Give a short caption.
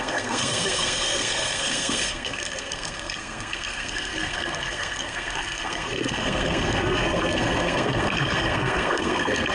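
Scuba diver breathing through a regulator, heard underwater: a rushing, gurgling noise of exhaled bubbles.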